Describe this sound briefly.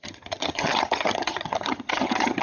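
Foil Pokémon card booster pack being crinkled and torn open by hand: a few faint crackles.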